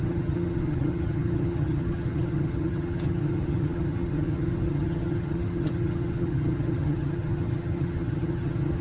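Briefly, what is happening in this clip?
Cabin noise inside a Boeing 777-200 taxiing after landing: a steady engine drone with a low hum.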